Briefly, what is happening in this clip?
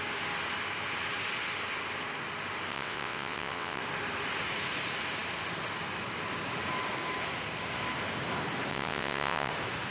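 Boeing 777-300ER's twin GE90 turbofans running at high thrust as the airliner accelerates down the runway on its takeoff roll.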